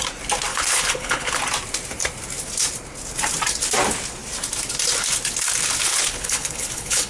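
Foil trading-card pack wrappers crinkling and rustling in hand, with irregular crackles as a pack is torn and peeled open.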